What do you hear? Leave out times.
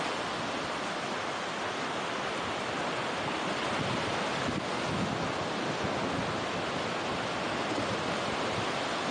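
Steady wash of small sea waves breaking on a sandy beach, with wind gusting on the microphone in low rumbles.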